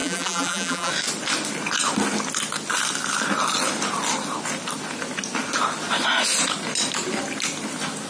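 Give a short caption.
A person chewing and crunching crispy food by mouth close to the microphone, a run of short, sharp crunches.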